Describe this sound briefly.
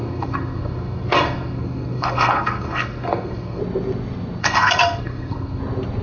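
Machined steel parts and ball bearings being set down and handled on a steel workbench.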